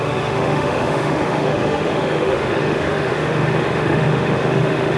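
Steady engine hum and road noise of a vehicle driving along a highway, running evenly without changes in speed.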